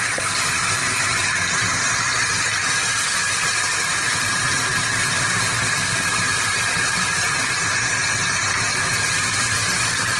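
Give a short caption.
Sink faucet running steadily, the water splashing over hands and a small puppy held under the stream.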